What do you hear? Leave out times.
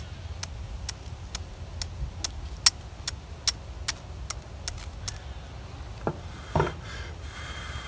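Flint and steel striking.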